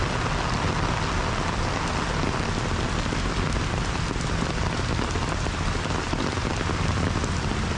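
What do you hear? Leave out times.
Heavy rain falling steadily on paved ground, an even, unbroken hiss.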